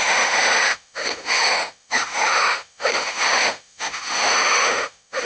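White ceramic salt dish with its lid being slid and turned on a wooden board by hand: about six rubbing, scraping strokes, with two sharp ceramic clicks in the middle.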